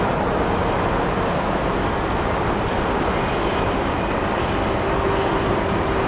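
Steady rumble and hiss of an Airbus A330-300 airliner's jet engines, with a faint whine coming in about halfway through.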